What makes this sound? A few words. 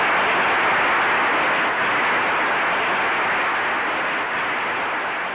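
applause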